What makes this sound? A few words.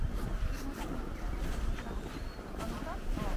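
outdoor ambience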